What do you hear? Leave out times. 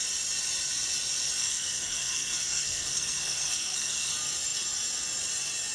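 Vertical band-knife foam cutting machine running steadily, its blade band slicing through a sheet of egg-crate profiled foam, with a continuous high hiss.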